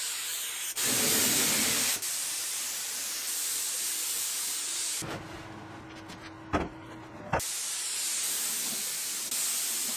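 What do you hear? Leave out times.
Compressed-air spray gun hissing as it sprays finish, in passes that start and stop with the trigger.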